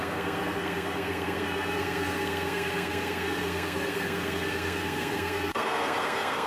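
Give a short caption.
EX-CELL-O DLZ 500 SL centre lathe running with its spindle and chuck turning: a steady geared whine over a hum.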